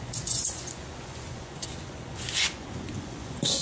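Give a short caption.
Metal tongs clicking and clinking against the steel cooking grate of a Weber Smokey Mountain smoker and the rim of a plate as chops are lifted off and laid on. The clinks are scattered and irregular.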